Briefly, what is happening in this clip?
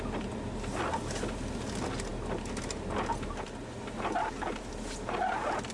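Steady low hum of an idling car heard from inside its cabin, with scattered short clicks and knocks.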